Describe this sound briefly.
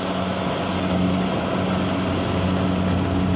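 Tractor engines running.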